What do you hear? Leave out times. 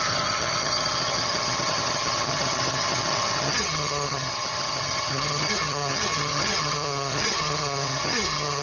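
Small nitro engine of a Hobao Hyper 8 1/8-scale buggy, a MAC28, idling steadily.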